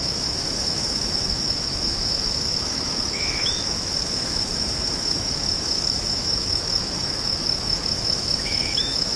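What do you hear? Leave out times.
Crickets trilling in a steady, high-pitched, unbroken chorus.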